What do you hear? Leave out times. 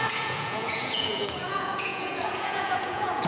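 Handball bouncing on a wooden gym floor during play, amid shouting voices of players and onlookers, with the echo of a large sports hall.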